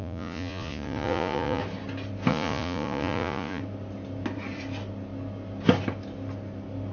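Metal offset spatula smoothing thick cheesecake batter in a springform pan: soft scraping and rubbing, with two light knocks of the baking tray being shifted on the counter, one midway through and one near the end.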